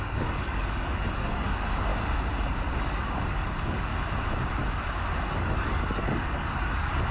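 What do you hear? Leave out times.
Steady rushing of water flowing down a water slide, with a low wind rumble on the microphone.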